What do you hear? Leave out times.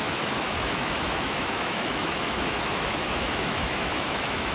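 Rushing water of a waterfall and rocky stream, a steady hiss that grows gradually louder.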